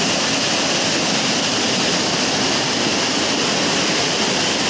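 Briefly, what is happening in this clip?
Waterfall: water rushing and cascading over rock into a pool, a steady hiss.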